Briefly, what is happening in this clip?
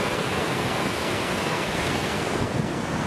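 Terraced Falls' whitewater cascades rushing steadily, with wind buffeting the microphone.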